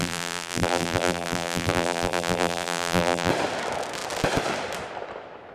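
Big Fireworks 'Flash Bang' 500-gram cake firing: a rapid string of sharp shots and bursts over a dense crackle. It dies away over the last second or so.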